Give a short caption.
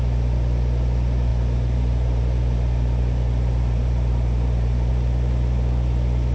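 Large spinning cutter head of a CNC machine running over a mirror blank: a steady, loud low hum that does not change.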